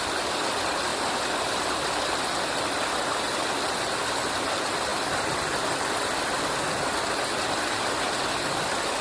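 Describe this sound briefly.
Fast-flowing stream water rushing over shallow rapids: a steady, unbroken rush of water.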